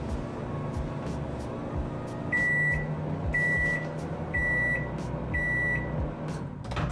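Microwave oven running with a steady hum, then four beeps at one high pitch, each about half a second long, about a second apart: the timer signalling the end of the cooking time. A short knock near the end.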